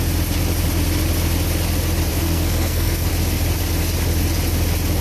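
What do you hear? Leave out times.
Balwan thresher running steadily under load while threshing pigeon peas (tur). A constant low engine drone runs under the clatter and rush of the machine.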